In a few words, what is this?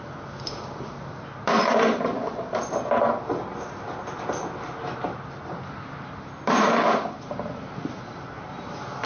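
power drill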